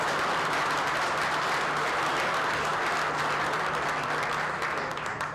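An audience applauding, a dense patter of many hands clapping that dies away near the end.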